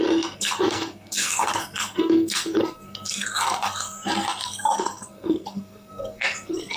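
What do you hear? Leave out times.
Close-up eating sounds of someone biting and chewing a green frozen ice ball: irregular wet crunches, clicks and mouth smacks, with clusters of quick chewing sounds.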